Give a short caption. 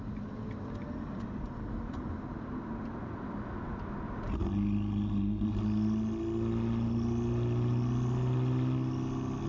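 Ferrari SF90's twin-turbo V8 with a Novitec sport exhaust, heard from inside the cabin.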